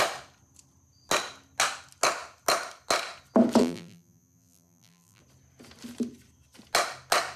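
Oak block striking the pressed-in metal end plate of a Victor II motor's spring barrel at an angle: sharp knocks about two or three a second, a run of about seven, a pause of some three seconds, then another quick run near the end. The blows are working the tight end plate loose from the barrel.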